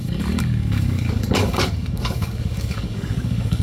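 Generator set's engine running, picking up speed about half a second in and then running steadily with a fast, even pulse. Two sharp knocks sound about one and a half seconds in.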